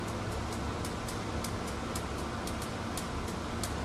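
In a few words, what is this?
clicking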